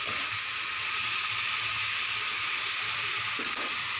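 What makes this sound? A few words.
frying food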